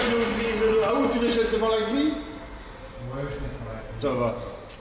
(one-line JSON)
{"title": "Court-St.-Étienne, Belgique - The warehouse", "date": "2015-11-17 09:00:00", "description": "People working, prepairing future roadworks, they store traffic signs.", "latitude": "50.64", "longitude": "4.54", "altitude": "67", "timezone": "Europe/Brussels"}